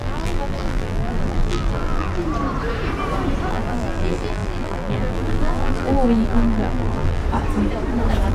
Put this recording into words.
walk through garden just before closing time, steps, stones, waters, passers-by, birds